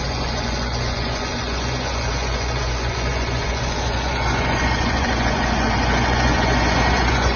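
Humber Super Snipe's six-cylinder petrol engine running steadily at idle, revived after long storage as a barn find.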